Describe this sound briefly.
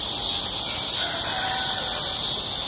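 Steady high-pitched drone of insects.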